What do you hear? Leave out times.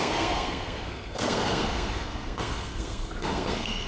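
A badminton rally.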